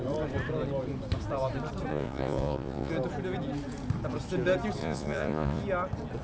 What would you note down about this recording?
open air pub in the middle of small garden colony.